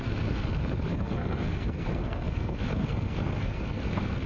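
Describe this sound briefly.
Steady running noise of a vehicle on the move, heard from on board: engine and road noise, with a faint whine that rises in pitch several times.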